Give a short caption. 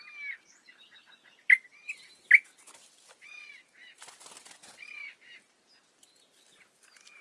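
A mix of small songbirds of arid scrub calling and singing: quick chirps and warbling phrases.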